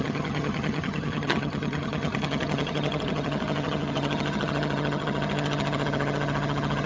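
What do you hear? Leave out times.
Kubota RT155 single-cylinder diesel engine of a two-wheel walking tractor running steadily with a rapid, even beat, under load as it drives cage wheels and a disc plough through flooded paddy mud.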